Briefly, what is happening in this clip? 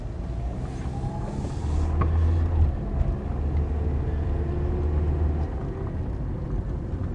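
A 2009 Toyota Corolla driving, heard from inside the cabin: steady road and engine rumble.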